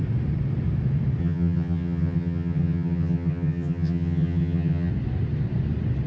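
Steady cabin noise inside a Boeing 787 airliner in flight: an even, loud low rumble of the engines and the airflow over the fuselage, heard from a window seat.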